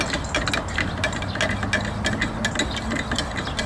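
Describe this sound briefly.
Metal teaspoon clinking against the inside of a ceramic coffee cup while a sugar cube is stirred in.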